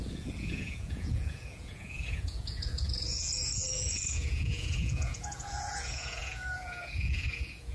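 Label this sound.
bird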